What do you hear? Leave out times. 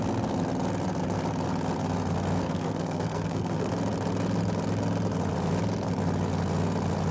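Pro Modified doorslammer drag car's V8 engine running at a steady, even note.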